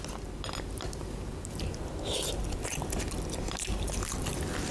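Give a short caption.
Eating crab close to a table microphone: chewing with irregular sharp mouth clicks, and a metal spoon scraping roe and meat out of the crab's shell.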